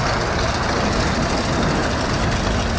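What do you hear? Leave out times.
A 1928 Holt Model 36 pull-type combine running, its four-cylinder liquid-cooled Wisconsin engine and threshing machinery together making a loud, steady mechanical noise.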